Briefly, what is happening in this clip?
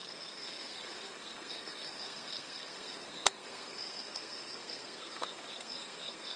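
Insects chirping in fast, pulsed trills at two pitches, going on and off throughout.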